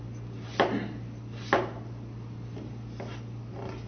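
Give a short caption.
Chef's knife slicing an apple into rings on a plastic cutting board.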